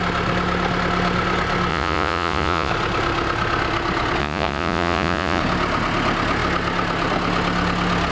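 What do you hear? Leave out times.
Diesel engine of a backhoe loader running steadily as it works, its note swelling and easing a little at times, with a steady higher whine above it.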